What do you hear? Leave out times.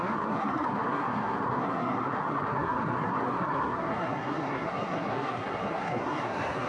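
2020 Ford Super Duty F-250 pickup driving by on asphalt.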